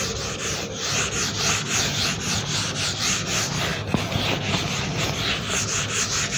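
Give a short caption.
Writing: a run of short scratchy rubbing strokes of a writing tool on a surface.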